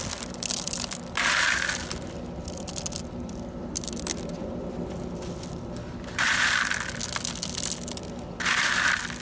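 Expanded clay pebbles crunching and rattling against each other as a hand pushes them in around a plant's net cup, in about five separate bursts.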